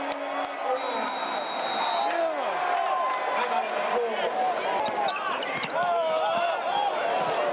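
Live basketball game sound in an arena: a ball bouncing on the hardwood court, with sharp knocks, among crowd voices and shouts.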